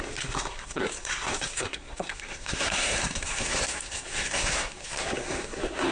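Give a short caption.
A slab of refrozen shaved ice being bitten and chewed: a dense, rapid run of crisp cracks and crunches.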